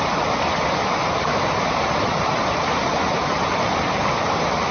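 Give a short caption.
Steady rush of a river and waterfall, even and unbroken throughout.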